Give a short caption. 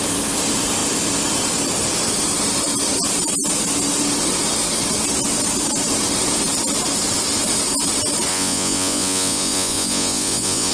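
Factory machine noise.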